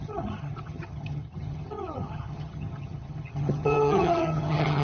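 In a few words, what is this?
vocal call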